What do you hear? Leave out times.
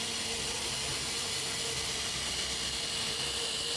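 Z-scale model train running on its track.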